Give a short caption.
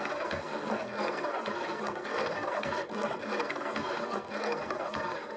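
Homopolar magnet motor's arm spinning, its disc magnets rolling and rattling along the metal ring tracks with a dense scraping clatter.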